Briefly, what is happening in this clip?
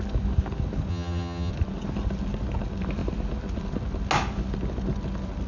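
A pot of potatoes at a rolling boil, the water bubbling and crackling steadily.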